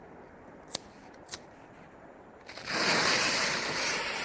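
Two short sharp clicks, then about two and a half seconds in the lit fuse of a Tai Pan Dark Angel V firework rocket catches and hisses steadily, spraying sparks at the base of the launch tube before lift-off.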